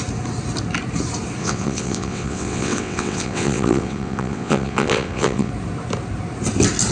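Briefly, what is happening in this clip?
Hands opening a box of CDs and handling what is inside.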